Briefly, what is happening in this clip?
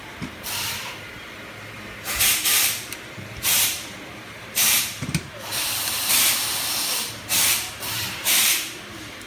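Compressed gas or air hissing out in about ten short, separate bursts, as from an airsoft pistol's gas valve being worked, over a steady low hum, with a couple of sharp clicks.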